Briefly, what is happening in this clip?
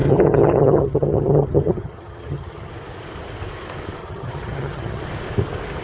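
Steady running noise of a moving vehicle, with short bursts of people's voices a few times.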